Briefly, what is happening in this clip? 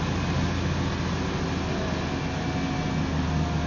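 Heuliez GX 127 city bus heard from inside the passenger cabin on the move. Its Iveco Tector 6 six-cylinder diesel and Allison six-speed automatic give a steady low drone, with a faint whine above it that slides slowly lower in pitch.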